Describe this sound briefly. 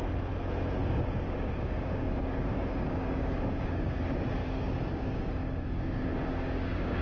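Motorcycle engine running steadily at cruising speed, heard under wind rushing over the rider's camera microphone.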